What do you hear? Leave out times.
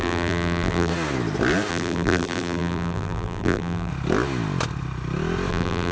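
Two-stroke 125 motocross bike engine (Yamaha YZ125), heard close from on the bike, revving up and down while riding. Its pitch rises and falls again and again with the throttle and gear changes.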